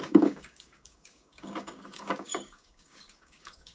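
A wrench working on the steel bolts of a snowmobile rack: a knock about a third of a second in, then a run of clicks and clinks of the tool on the bolts, with a short metallic ring about two and a half seconds in.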